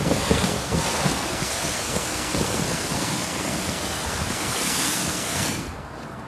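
High-pressure car-wash wand spraying water onto a car, a loud steady hiss that cuts off about five and a half seconds in when the trigger is released.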